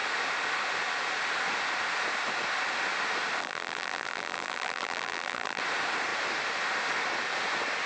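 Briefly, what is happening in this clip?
Steady rush of air over an onboard camera on a turbine-powered RC jet in flight, with the thin high whine of its 100 N-class jet turbine that shifts in pitch a few times.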